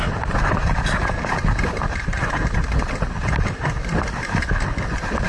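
Footsteps on a gravel path with a steady low rumble on the microphone and a few sharp knocks, the loudest about three and a half seconds in.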